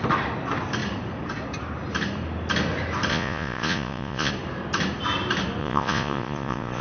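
A tennis rally on a hard court: an irregular scatter of light taps and clicks, with one sharp, much louder racket-on-ball hit near the end.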